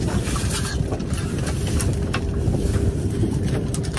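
Steady low rumble of wind and water around a fishing boat on the lake, with a faint steady hum and a few light knocks, the sharpest just after the start.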